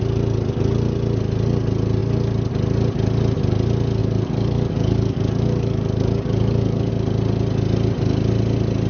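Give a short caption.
Harlan aircraft tug's engine running steadily under light load as it tows a wing jig out of a container on a strap.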